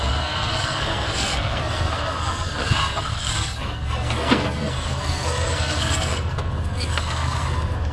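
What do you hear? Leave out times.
Electric RC rock crawlers driving over rocks: the small motors and geartrains whine in spurts while the tires and chassis scrape and knock on the stone.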